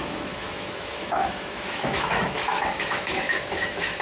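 Light clicks and taps of plastic kitchenware being handled on a countertop: a small black plastic jug and its lid being picked up and set down. The clicks come faint and scattered, more of them in the second half.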